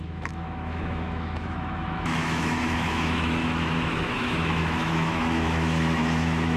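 John Deere utility tractor's diesel engine running steadily under load while its six-foot rotary cutter (bush hog) mows thick, tall grass. About two seconds in, the sound switches abruptly to a louder, fuller take of the engine and cutter.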